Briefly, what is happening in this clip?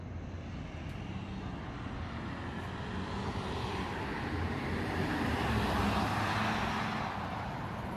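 Street traffic.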